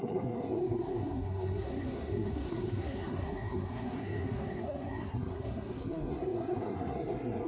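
Seibu 2000 series electric commuter train (set 2075F) running, heard from inside motor car MoHa 2375: steady rumble of wheels on rail with a motor hum tone that fades out about a second in and comes back around five and a half seconds in.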